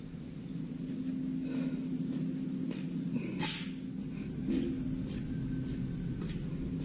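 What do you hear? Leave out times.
Steady low mechanical hum of a running machine.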